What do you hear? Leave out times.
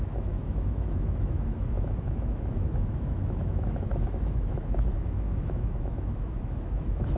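Vehicle driving on a gravel road: a steady low rumble of tyres and engine, with a few faint ticks here and there.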